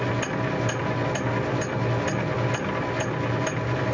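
South Bend 10K lathe running with a fly cutter in the four-jaw chuck, taking an interrupted cut across an aluminum bar: a steady motor and belt hum with a sharp tick about twice a second as the cutter strikes the metal once each turn.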